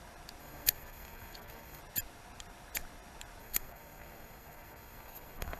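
A knife spine scraped sharply down a wet ferrocerium rod (fire steel) about six times, roughly once a second. The rod still throws sparks though it has just been soaked.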